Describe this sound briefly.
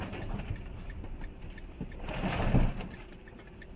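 Car collision.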